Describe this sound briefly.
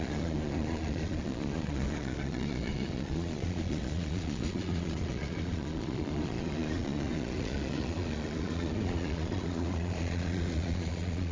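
Freight cars of a CSX manifest train rolling past: a steady rumble of steel wheels on the rails with a rhythmic clickety-clack.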